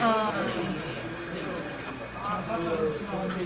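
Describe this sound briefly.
A metal spoon clinking against stainless steel noodle bowls as sauce is spooned into them, with a few sharp clinks.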